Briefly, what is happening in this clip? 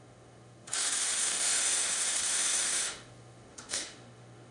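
Wire-feed welder arc crackling on steel, in bursts: a couple of brief tacks.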